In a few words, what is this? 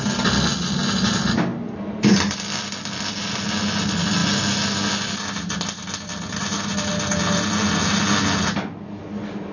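welder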